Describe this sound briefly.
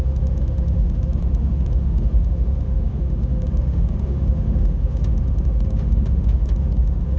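Steady low rumble of engine and tyres on a wet highway, heard from inside the vehicle's cab.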